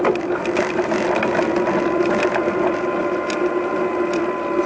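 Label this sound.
machine hum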